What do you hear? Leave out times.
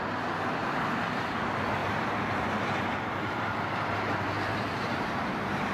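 McDonnell Douglas MD-11 trijet at takeoff thrust, a loud, steady jet-engine noise.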